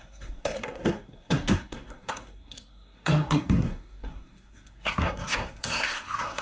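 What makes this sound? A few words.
kitchen sink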